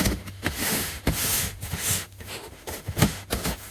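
Box cutter drawn along the packing tape of a cardboard shipping box in several short strokes, then cardboard flaps creaking and knocking as they are pulled open near the end.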